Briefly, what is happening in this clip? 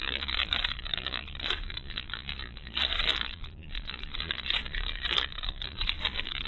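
Car driving over a rough unpaved road, heard through the dashcam inside the cabin: a steady low rumble of road noise with dense crackling and rattling over it.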